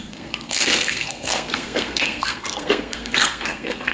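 Crispy fried spring roll being bitten and chewed close to the microphone: a first crunchy bite about half a second in, then uneven crackling crunches as it is chewed.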